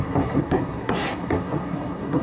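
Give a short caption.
Chef's knife chopping garlic on a plastic chopping board.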